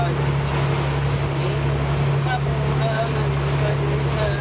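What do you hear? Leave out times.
A boat's engine running steadily, a continuous low drone that holds at an even level throughout.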